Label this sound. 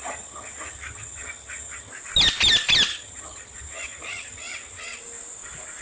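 parrot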